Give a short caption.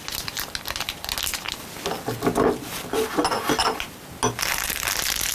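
Plastic piping bag crinkling and rustling as it is filled with stiff whipped coffee from a silicone spatula, with short scrapes of the spatula in a glass bowl.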